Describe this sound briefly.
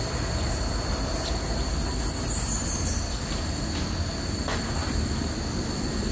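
Forest ambience.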